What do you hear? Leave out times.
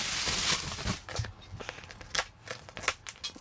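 Cardboard shipping boxes and crumpled packing paper being handled.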